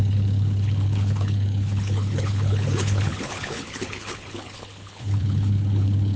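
Sharp ES-T80MW twin-tub washing machine's wash motor running with a steady low hum while the pulsator churns soapy water and clothes. The motor stops about three seconds in and starts again about two seconds later, the usual stop-and-reverse rhythm of a twin-tub wash cycle, while the water keeps sloshing through the pause.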